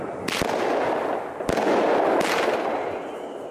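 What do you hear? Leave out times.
Consumer firework cake (battery) firing.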